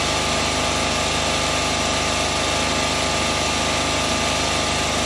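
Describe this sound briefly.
Honda Odyssey's 3.5-litre J-series V6 held steady at about 3,000 rpm.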